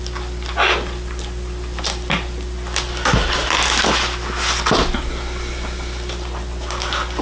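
Scattered light knocks, taps and rustles of hands handling a foam-and-glove prop and hot-glue tools on a table, over a steady faint hum.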